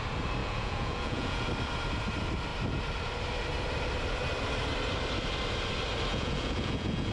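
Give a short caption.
Suzuki V-Strom 650 XT motorcycle's V-twin engine running under way, its pitch slowly rising and falling with road speed, beneath a loud, steady rush of wind and road noise.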